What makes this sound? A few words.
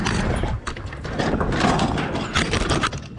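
toboggan sled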